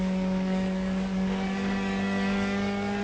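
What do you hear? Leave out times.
Fiat 124 Coupe race car's engine, heard inside the cabin, running hard at high revs.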